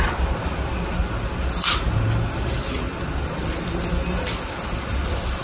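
Cheese slice melting in a hot non-stick frypan over a butane burner: a faint low steady hiss, a single sharp pop about one and a half seconds in, and a couple of fainter ticks later.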